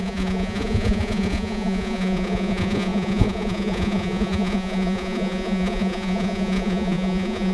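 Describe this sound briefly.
A motor humming steadily over loud rushing air noise.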